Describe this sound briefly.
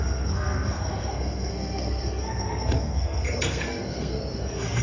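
Crickets chirping in a steady, high continuous trill over a low rumble.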